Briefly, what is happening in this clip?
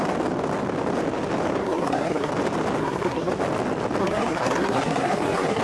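Strong wind blowing across the microphone: a steady, loud rush with no break.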